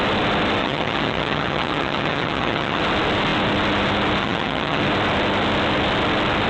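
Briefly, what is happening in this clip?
Motor and propeller of a Wilga model airplane in flight, heard through its onboard camera's microphone. It is a loud, unchanging rush of airflow noise with a faint steady hum of a few constant tones beneath it.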